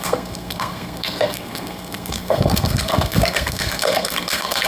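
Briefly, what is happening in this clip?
Silicone spatula beating a wet batter of eggs, honey and softened butter in a glass bowl.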